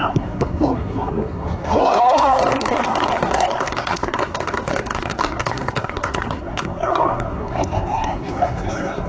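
Men shouting on a football pitch, loudest about two seconds in, with a run of quick hand claps for several seconds and another shout near the end.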